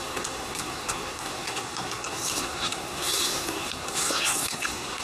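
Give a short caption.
Close-up eating sounds of a person chewing braised pork leg: wet smacks and irregular sharp clicks from the mouth and the sticky meat, over a faint steady background hiss.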